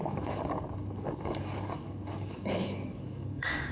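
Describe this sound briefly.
A sheet of paper rustling and crinkling as it is handled.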